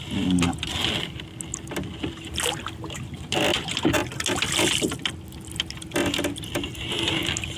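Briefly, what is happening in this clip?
Irregular knocks and scrapes on a small wooden fishing boat as a longline is hauled in by hand over the side, with water slapping at the hull.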